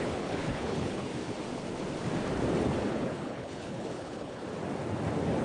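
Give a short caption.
Water rushing and spraying past the hull and hydrofoil of a fast-moving flying RIB, with wind buffeting the microphone. It is an even noise with no clear engine note, swelling and easing a few times.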